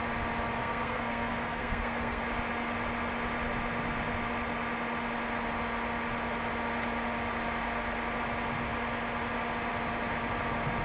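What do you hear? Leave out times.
A steady mechanical hum holding one pitch, with fainter steady higher tones above it, over an uneven low rumble.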